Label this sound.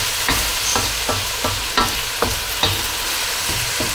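stir-frying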